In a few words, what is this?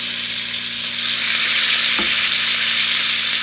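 frying bacon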